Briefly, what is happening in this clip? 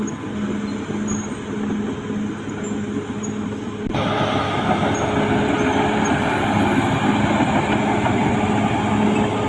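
CAT D6R XL crawler dozer's diesel engine running under load as it pushes soil, with the steel tracks clattering.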